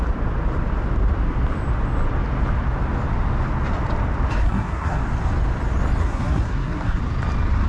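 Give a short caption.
Road traffic rumbling steadily.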